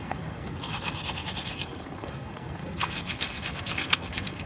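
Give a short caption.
Shallow river trickling over stones while a metal plate is rinsed and scrubbed in the water.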